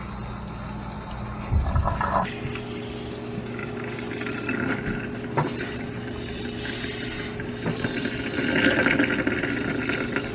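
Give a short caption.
Water from a kitchen sink pull-out sprayer running and splashing onto wet dreadlocks while hands work the hair.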